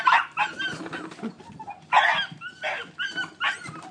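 Pig dog pups barking and yapping in a quick string of short, sharp calls as they tackle a young wild boar piglet, the loudest about two seconds in.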